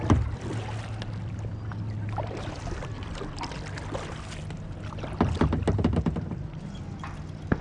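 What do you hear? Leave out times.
Knocks, clicks and small splashes of paddling and tackle handling in a kayak.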